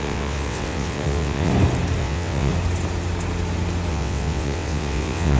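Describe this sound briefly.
Low, steady rumble of an approaching Metro-North M8 electric multiple-unit commuter train.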